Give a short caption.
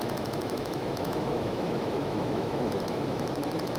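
Pulsed laser welder firing on a steel injection mold.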